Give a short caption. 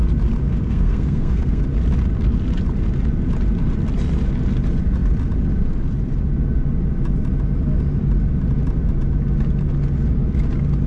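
Steady cabin rumble of a Boeing 737-800 taxiing, its CFM56-7B engines at taxi power, heard from a window seat over the wing.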